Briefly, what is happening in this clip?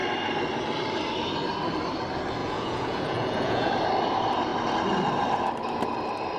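Radio-controlled scale model truck driving under load, its electric drive and gears making a steady whine that shifts in pitch, over the noise of a busy exhibition hall.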